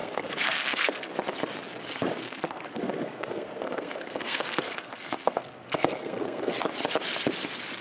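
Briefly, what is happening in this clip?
Aerial fireworks display.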